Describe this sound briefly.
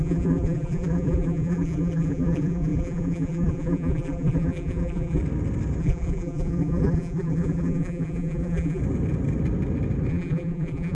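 Steady engine and air noise inside a jet airliner's cabin, loud and unchanging, heaviest in the low end.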